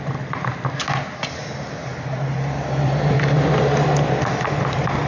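Precision screwdriver driving small Phillips screws into a phone's metal midframe: faint scattered clicks and ticks of the bit on the screws, with a quick run of light ticks near the end. A low steady hum rises under it from about halfway.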